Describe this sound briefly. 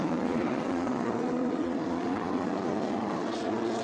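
Engines of several Lightning Sprint cars racing on a dirt oval. They run loud and steady, and their pitches rise and fall as the cars accelerate and back off through the turns.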